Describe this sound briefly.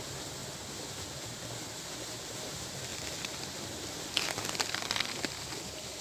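Pumped irrigation water flowing along an earthen channel as a steady rush, with a few short louder bursts.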